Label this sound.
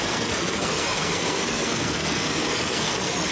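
waterfall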